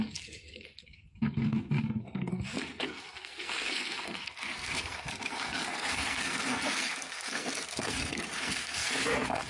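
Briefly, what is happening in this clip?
Water splashing and sloshing in a plastic bucket as a plastic bag of squid and water is worked into it by hand, with the bag crinkling and rustling. The handling is irregular.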